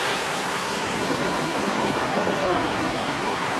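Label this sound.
road traffic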